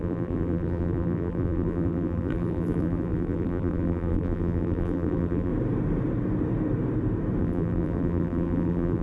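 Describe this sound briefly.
Steady road and engine noise inside a moving car's cabin at highway speed.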